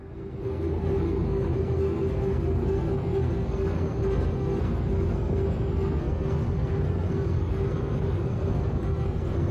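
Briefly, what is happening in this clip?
A tugboat's diesel engines running underway, heard from on board as a steady heavy rumble with a constant hum.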